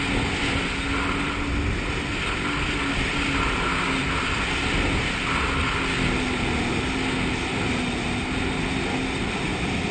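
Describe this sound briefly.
Jet ski engine running steadily at cruising speed over a constant rush of wind and water.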